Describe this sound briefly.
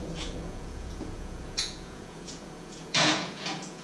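Kitchen handling clatter at the stove: a sharp click.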